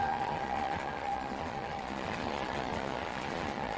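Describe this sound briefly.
Red LHB coaches of a Rajdhani Express rushing past at speed, with a loud, steady rush of wheels on rails and air.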